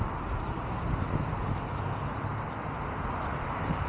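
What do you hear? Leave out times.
Road traffic noise.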